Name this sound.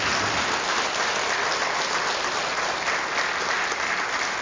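audience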